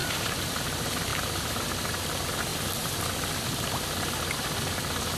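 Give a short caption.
Steady, even background hiss of outdoor ambient noise, with scattered faint ticks.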